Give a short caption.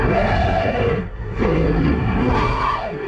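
An FPV racing quad's brushless motors (Rebel 2206 2600KV) whining, the pitch sweeping up and down as the throttle is punched and chopped.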